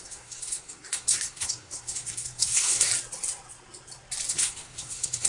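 Foil wrapper of a hockey card pack being torn open and crinkled by hand, with irregular crackling and a short lull partway through.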